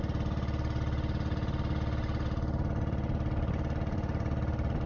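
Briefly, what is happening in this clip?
Motorized outrigger boat's engine running steadily under way.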